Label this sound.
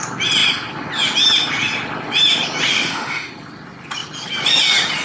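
bird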